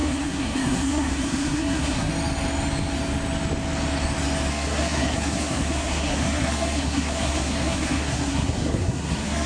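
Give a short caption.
Sumitomo HA60C asphalt paver's diesel engine running steadily at work, together with a dump truck's engine idling as the truck tips asphalt into the paver's hopper. A steady engine drone with a held hum.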